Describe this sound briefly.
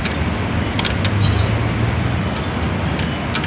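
A wrench tightening the lock nut on a motorcycle's rear brake pushrod.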